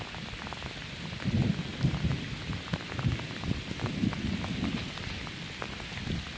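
Steady rain falling, with many irregular close knocks and low thumps of drops striking nearby that grow louder about one and a half seconds in.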